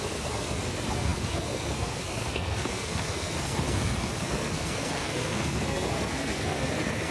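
Waterfall pouring down close at hand: a loud, steady rush of falling water.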